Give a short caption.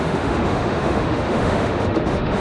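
Steady, loud wind rush over a camera microphone on a road bicycle descending at about 55–65 km/h.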